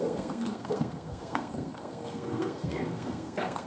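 Scattered light knocks and clicks at irregular intervals over low room noise.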